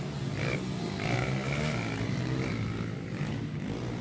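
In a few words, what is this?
dirt bike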